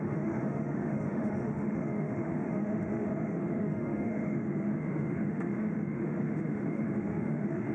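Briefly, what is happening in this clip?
Steady cabin roar of a Boeing 777-300ER in flight, heard from a window seat: the noise of its GE90 engines and the rushing air.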